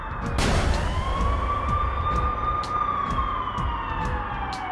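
Police car siren wailing: one slow wail that climbs about half a second in, holds, then slowly falls. It runs over a steady low engine rumble, with a short loud burst of noise about half a second in.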